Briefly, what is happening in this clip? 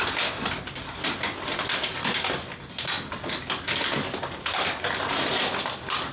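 A bag of popcorn crinkling and rustling in a hand.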